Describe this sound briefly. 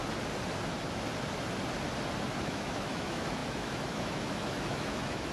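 Waterfall pouring over rock ledges: a steady, unbroken rush of falling white water, loud and even throughout.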